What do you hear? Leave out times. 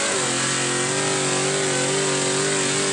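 Tube-chassis off-road buggy's engine revving hard under load as it spins its tyres up a steep dirt hill, the pitch swinging up and down with the throttle.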